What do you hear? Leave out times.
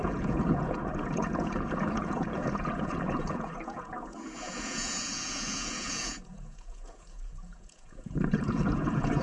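Scuba diver breathing through a regulator underwater.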